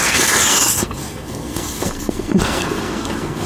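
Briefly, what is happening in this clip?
Close-miked chewing of a mouthful of fried rice: small wet mouth clicks and smacks.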